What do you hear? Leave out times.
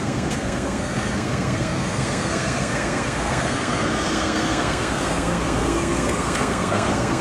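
HTM articulated trams running over street track through a curved junction, wheels clattering on the rails, with the noise of city traffic.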